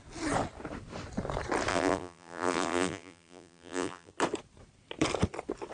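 Handling noise close to a body-worn camera: rustling and crunching of sleeves and a clear plastic tackle box being handled. In the second half there are a few sharp plastic clicks.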